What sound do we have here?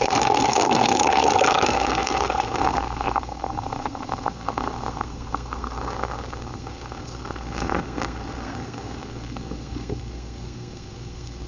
Can Beer Pour Liquid on glass mug setting empty can on table after edlarez
Pouring canned beer Liquid on to glass mug, setting empty can of beer to the side at wood counter table after pour. edlarez vsnr
Beer, Caned, fill, foley, glass, liquid, pour, pouring